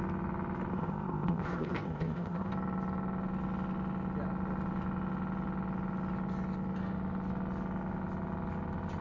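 Steady low drone of a ship's engine running on the harbour water, holding one pitch throughout with a hum of even overtones.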